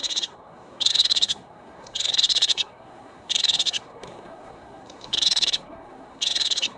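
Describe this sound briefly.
Crested tit giving its purring, trilled call over and over.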